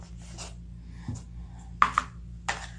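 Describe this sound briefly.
Hands handling jewelry and its packaging.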